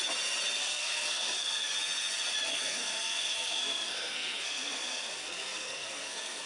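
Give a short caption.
Roomba robot vacuum running.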